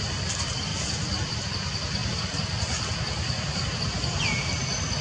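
Steady outdoor background with a constant low rumble and a steady high-pitched drone. About four and a half seconds in, a short call drops in pitch and then holds briefly.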